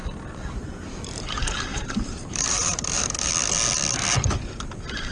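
Spinning reel's drag buzzing steadily for about two seconds as line is pulled off by a hooked fish, over the low rumble of water and wind around a kayak. There are a few low knocks near the end.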